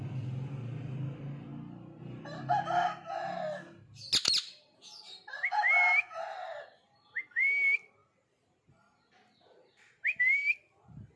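Pet parrot calling: two harsh, speech-like calls a few seconds apart with a sharp click between them, then short rising whistles in the second half.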